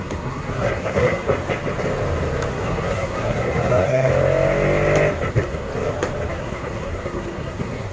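A motor vehicle engine running close by, its pitch rising and falling, loudest about four to five seconds in. A few small clicks come from a screwdriver driving a screw into a plastic helmet peak.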